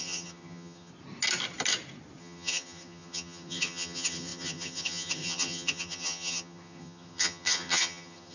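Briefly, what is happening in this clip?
Hand ratchet clicking in short runs as the external Torx bolts holding a BMW B58 engine's fuel rail are backed out.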